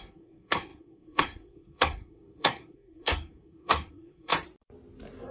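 Mechanical pendulum metronome ticking at a steady beat, a sharp click on each swing about three times every two seconds. The ticking stops near the end.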